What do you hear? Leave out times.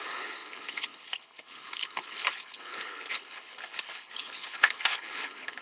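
Gloved hands handling a hose and its fitting at a transmission valve: scattered small clicks and taps over light rustling.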